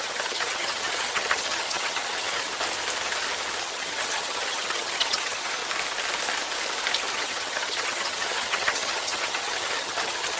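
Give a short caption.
Steady rain: a dense, even hiss of falling rain with many individual drops ticking through it.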